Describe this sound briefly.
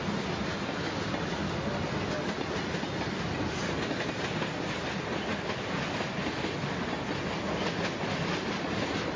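Freight train cars rolling past: a steady rumble of steel wheels on rail with the clickety-clack of wheels passing over rail joints.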